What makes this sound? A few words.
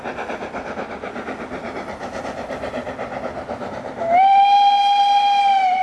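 steam train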